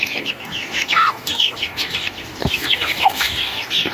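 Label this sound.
chicken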